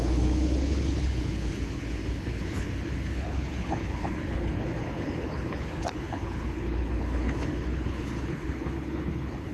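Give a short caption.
Distant road traffic.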